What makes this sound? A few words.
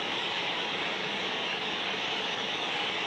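jet engine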